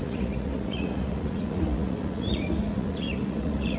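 A small bird calling repeatedly: several short, sharp chirps that drop in pitch, over a faint steady high-pitched whine and a low steady hum.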